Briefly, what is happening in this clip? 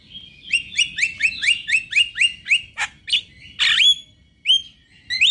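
Male Javan myna singing in phrases of rapid, repeated high notes, several phrases broken by short pauses.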